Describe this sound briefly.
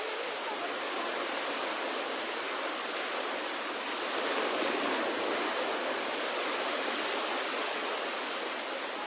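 Small waves breaking and washing up a sandy beach.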